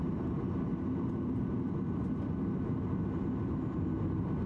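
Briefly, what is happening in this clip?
Cabin noise of a Boeing 737-800 taxiing, its CFM56-7B turbofan engines running steadily at low power under a constant hum.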